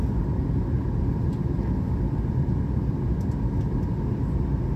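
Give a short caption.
Steady cabin noise of a Boeing airliner in descent: a constant low rumble of engines and rushing air, with a faint steady hum above it.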